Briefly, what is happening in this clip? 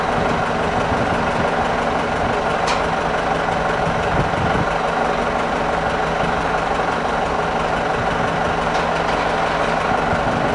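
Construction-site machinery running steadily, a mechanical hum with several steady tones.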